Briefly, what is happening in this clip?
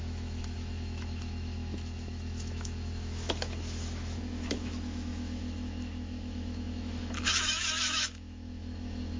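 A steady low buzzing hum with a few light taps.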